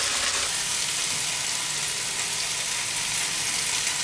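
Chopped tomatoes frying in oil in a nonstick pan: a steady sizzle.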